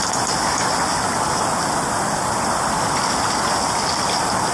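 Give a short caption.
Lakeside outdoor ambience: a steady hiss of wind and moving water at the bank.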